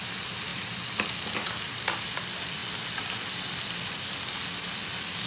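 Oil sizzling steadily in a kadhai as cut potato pieces fry, with a few light clicks of a steel spoon against the pan as the spices are stirred in.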